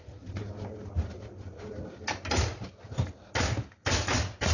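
Pneumatic upholstery staple gun firing staples into a wooden sofa frame, fixing fabric. It gives a series of sharp shots, about six, mostly in the second half.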